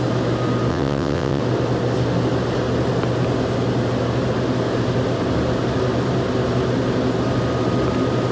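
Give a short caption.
Refrigeration equipment running with a steady low machinery hum and a faint high tone that comes and goes.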